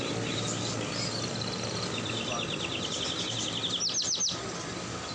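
A small caged songbird singing. After a few scattered high notes, it sings a fast trill of repeated notes for about two seconds, then four loud rising sweeps about four seconds in, over steady low street noise.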